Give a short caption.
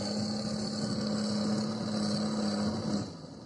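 Trial truck's diesel engine running hard at steady revs as it climbs out of a steep pit.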